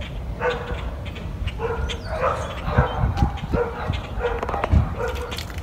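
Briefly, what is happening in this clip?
A dog barking over and over, about a dozen short barks spaced irregularly.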